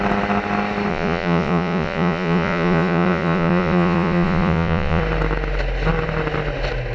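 1990 Swift SE3-B single-seater racing car's engine heard onboard, holding a steady high-revving note, then the revs falling gradually and stepping down over the last few seconds as the car slows.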